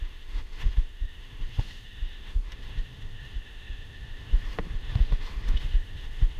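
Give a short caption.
Scott Scale 960 hardtail mountain bike ridden over a dirt trail: a steady rumble of tyres on dirt, broken by frequent irregular knocks and rattles from bumps, picked up by a camera mounted on the rider's chest.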